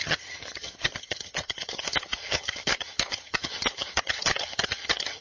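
Dense, irregular crackling and clicking, several clicks a second, over a steady hiss from a low-quality recording microphone.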